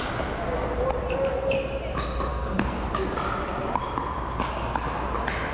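Pickleball paddles hitting a hard plastic ball in a fast doubles rally: a quick series of sharp pops, about two a second, with short squeaks of shoes on the court between hits.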